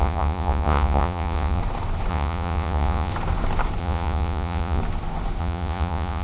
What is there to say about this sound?
car tire on gravel rear cu blyth 21 6 12
Slowly driving on gravel road, mic close to wheels, Blyth, Ontario (2012). Sony M10.